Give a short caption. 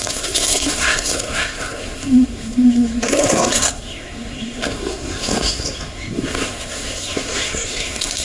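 Sliced brinjal being washed by hand in a bucket of water, with wet squelches, small splashes and clicks as the pieces are squeezed and handled.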